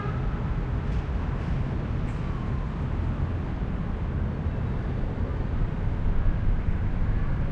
Ambience of city at night from the window